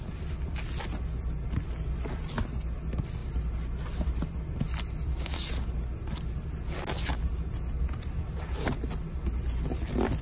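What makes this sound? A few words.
record sleeves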